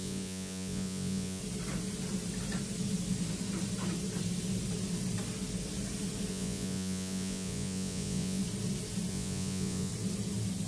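Steady low hum and hiss of running kitchen machinery, with a few faint clicks.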